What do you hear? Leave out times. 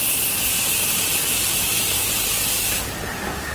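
Morphe makeup setting spray misting the face.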